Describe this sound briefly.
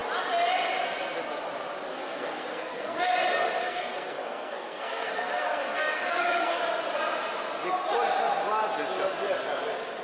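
Indistinct voices echoing in a large sports hall: talk and calls from people around a judo mat, rising and falling, with a steady background of hall noise.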